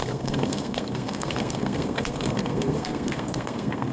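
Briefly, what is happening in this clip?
Wood logs burning in a fireplace, crackling with many small irregular pops over a low steady hiss, a few pops sharper and louder than the rest.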